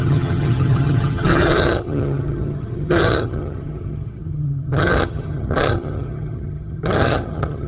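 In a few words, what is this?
car engine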